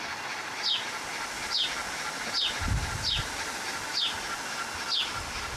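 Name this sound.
bird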